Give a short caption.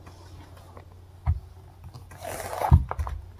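Handling sounds from unfastening the metal ankle-strap buckles of patent-leather high-heel shoes and slipping one off: a few sharp clicks and taps.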